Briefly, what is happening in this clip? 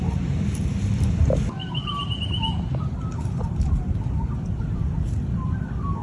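Steady low rumbling noise.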